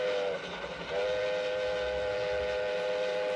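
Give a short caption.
Steam locomotive whistle sounding a chord in four blasts, long, long, short, long: the grade-crossing signal. Before and after it, the steady rattling run of a model train's wheels on the track.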